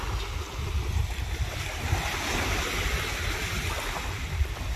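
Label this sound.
ocean waves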